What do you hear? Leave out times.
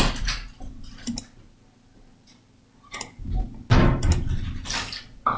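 Scattered computer mouse clicks.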